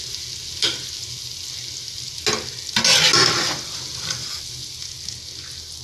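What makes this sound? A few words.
frying pan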